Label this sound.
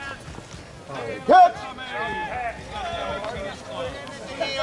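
voices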